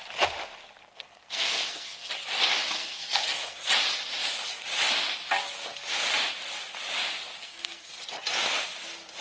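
Two sharp knocks near the start, then crunching and rustling of dry leaves and twigs in swells about once a second.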